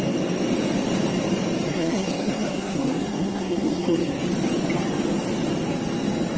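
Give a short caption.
Steady low roar of jet aircraft engine noise at an airport, with a few faint high whining tones above it.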